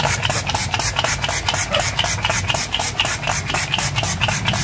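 Makeup setting spray misted at the face in many quick pump strokes, about six a second, each a short faint hiss.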